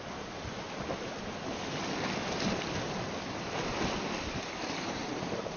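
Sea waves washing against shoreline rocks, a steady rushing surf, with wind buffeting the microphone.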